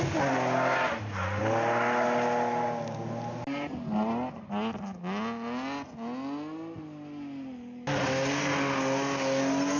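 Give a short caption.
BMW E36 3 Series race cars drifting through a hairpin one after another: engines revving hard up and down as the drivers work the throttle through the slide, with tyre squeal.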